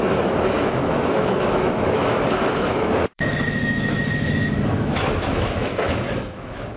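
Interior of a London Underground 1967 stock train running loudly on the Victoria line, with the sound cutting out abruptly a little over two and a half seconds in. The train then stands at the platform with a steady high whine and low hum, and its sliding doors close about two seconds later, after which it goes quieter.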